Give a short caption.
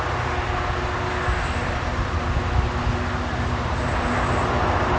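Two Queensland Rail diesel locomotives working hard at low speed at the head of a heavy loaded coal train climbing a grade, their engines running with a steady drone that grows louder as they approach.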